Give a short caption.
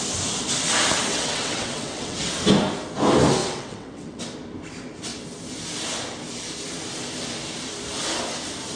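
A paintbrush rubbing and sweeping over a wall in broad strokes.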